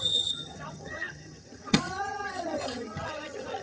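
A short, high referee's whistle blast at the start, then a single sharp smack of a volleyball being hit about two seconds in, followed by players and spectators calling out.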